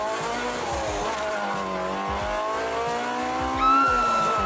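Honda K20A (DC5 Integra Type R) four-cylinder engine pulling hard at full throttle on its VTEC high-lift cam, heard from inside the cabin. The engine note climbs steadily from about 6,000 rpm toward its 8,500 rpm limit. It is loudest near the top about four seconds in, then holds and sags a little.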